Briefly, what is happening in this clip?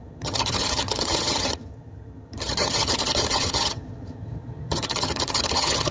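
Welder laying a run of short stitch welds on a steel floor pan.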